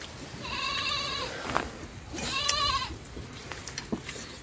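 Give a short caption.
Sheep bleating.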